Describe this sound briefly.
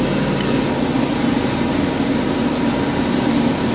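A steady mechanical hum runs throughout. Over it come a few faint metal clicks as pliers bend the wire loop of a small steel pendant held in tongs on an anvil.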